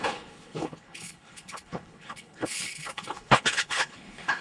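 Mountain bike knocking and clattering in a homemade wooden manual-machine stand as the rider shifts on it and gets off: a string of sharp clicks and knocks with short swishing noises, and a heavy thump about three seconds in.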